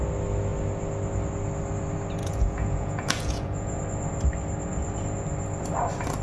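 Wet handling of a fish being cut open and gutted by hand, with a few sharp clicks and faint squelches over a steady background hum.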